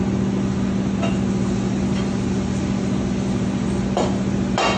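Steady low hum of a commercial kitchen, with a light knock about four seconds in and a few sharp clatters of kitchenware near the end as plates and utensils are handled at the griddle.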